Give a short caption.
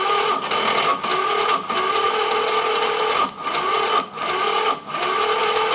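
Cold start of a twin-cylinder diesel motorbike engine.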